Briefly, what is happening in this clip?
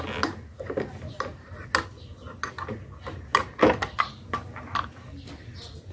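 Repeated light metallic clicks and clinks of a 14 mm open-end wrench being set on and turned against a motorcycle mirror's mounting nut as the mirror is unscrewed.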